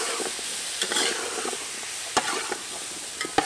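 Metal ladle stirring chopped vegetables in an aluminium pot, clinking sharply against the pot a few times over a steady hiss.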